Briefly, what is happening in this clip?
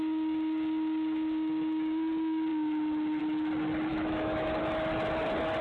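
Electric motor and propeller of an E-flite Pitts S-1S RC biplane, heard from a camera on the plane.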